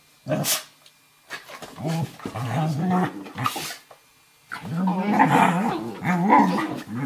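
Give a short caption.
A Eurohound puppy and a Nova Scotia Duck Tolling Retriever growling at each other in rough play-wrestling, in bouts that sound fierce but are play, with short snaps and scuffles between them.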